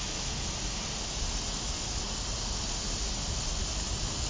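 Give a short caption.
Steady hiss from an Ooni Koda 16 propane pizza oven turned down low: its gas burner flames and beef patties sizzling on a cast iron griddle plate.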